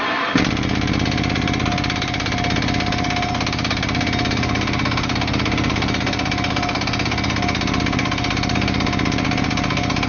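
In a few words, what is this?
drill rig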